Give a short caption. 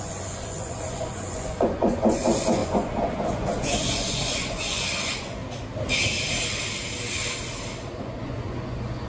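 Passenger multiple-unit train pulling out of a station platform.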